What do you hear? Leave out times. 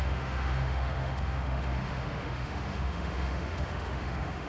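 Steady low engine rumble with a rushing noise, as from a moving vehicle.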